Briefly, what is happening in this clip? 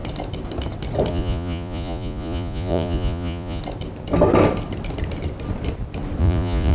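A whisk beating yogurt and mango pulp in a bowl: a fast, steady run of light ticks and clinks.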